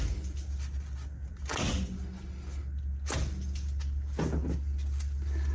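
Four sharp metallic knocks about a second and a half apart, the second loudest, from tools and parts being handled while an evaporator coil is worked on, over a steady low hum.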